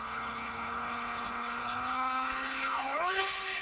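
Electric motor and pusher propeller of an FX-61 Phantom flying wing throttling up for a hand launch: a buzzing whine that rises in pitch, holds steady, then rises again about three seconds in.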